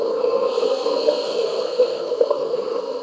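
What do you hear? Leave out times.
Scuba diver breathing through a regulator underwater.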